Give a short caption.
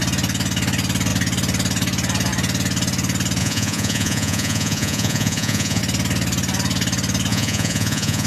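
Engine of a motorized outrigger pump boat running steadily while the boat is underway, heard from on board as an even drone.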